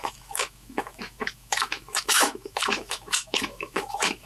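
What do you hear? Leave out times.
Close-miked chewing of a homemade Gordita Crunch taco: a rapid, irregular string of crisp crunches from the hard taco shell, with softer, wetter chewing in between.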